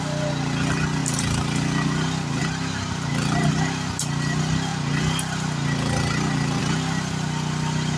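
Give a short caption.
Groundhog KH14G mini excavator's engine running steadily while the boom and rake attachment work through brush, its note wavering a little as the hydraulics take load. A few sharp cracks and clicks from branches and the attachment break through now and then.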